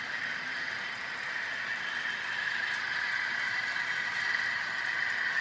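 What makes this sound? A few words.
model train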